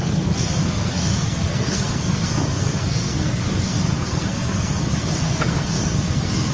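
Steady outdoor ambience: a constant low rumble, with a high rasping call repeating about twice a second.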